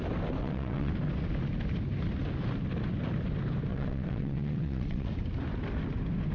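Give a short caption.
German Luge 115 sled running down a snowy toboggan track: a steady, loud rumble and scrape of the runners over the packed snow, with wind buffeting the camera microphone.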